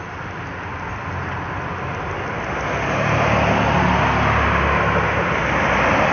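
A motor vehicle running on the road close by, its engine rumble and road noise swelling about two and a half seconds in and then holding steady.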